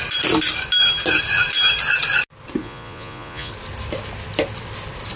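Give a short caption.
Kitchen prep sounds of a metal spoon and ceramic bowls clinking and tapping.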